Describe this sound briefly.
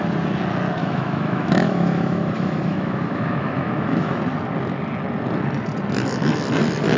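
Sport quad engines running.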